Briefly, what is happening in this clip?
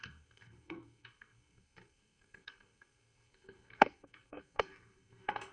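Scattered small metal clicks and knocks from handling a homemade square-steel-tubing bearing puller and a circular-saw armature on a workbench.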